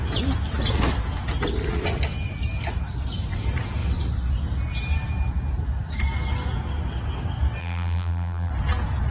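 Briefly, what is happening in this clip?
Steller's jay picking peanuts from a glass bowl.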